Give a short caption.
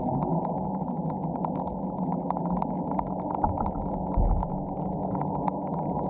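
Steady, muffled drone of a boat engine heard underwater, with faint scattered crackling clicks over it.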